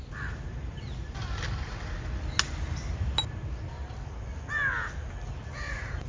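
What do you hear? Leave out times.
Crows cawing several times over a steady low rumble.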